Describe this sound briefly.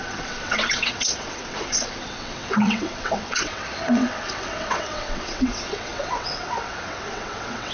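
Water from a plastic jug being poured and splashed onto a stone floor, heard as irregular short drips, splashes and light knocks, with a few faint bird chirps between.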